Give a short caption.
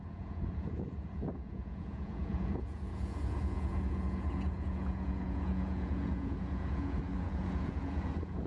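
Canadian Pacific GE AC4400CW diesel locomotive passing close by on an intermodal freight train: its V16 diesel engine gives a steady low drone over the wheel and rail noise.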